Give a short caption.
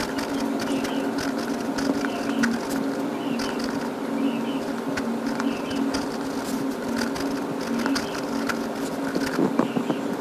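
Pen writing on notebook paper: faint, irregular scratching and tapping strokes over a steady low hum.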